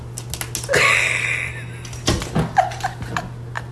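A cat's claws clicking and scratching on a window frame and screen as it climbs, in scattered light taps with a longer rustling scrape about half a second in and a short faint squeak near the end.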